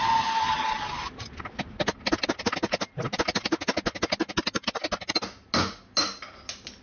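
Handheld gas torch burning with a steady hiss and a thin whine, heating the swing-arm pivot bore to free stuck bearings; it cuts off about one and a half seconds in. Then rapid clicking and rattling for about four seconds, and two sharp knocks about six seconds in.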